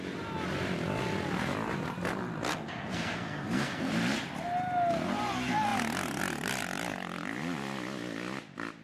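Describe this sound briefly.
Racing ATV engines revving up and down as quads accelerate along a dirt woods trail.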